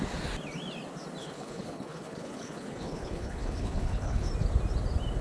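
Wind buffeting the microphone, which cuts out about half a second in and builds back up in the second half, with small birds chirping and singing throughout.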